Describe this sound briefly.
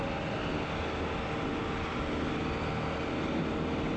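Sonalika DI-750 III tractor's diesel engine running steadily under load, pulling a trolley heaped with sand through soft ground.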